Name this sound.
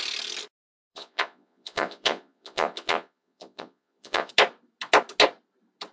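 magnetic balls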